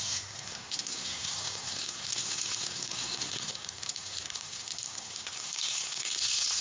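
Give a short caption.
Fennel and carrots frying in hot oil in a cast-iron skillet, a crackling sizzle.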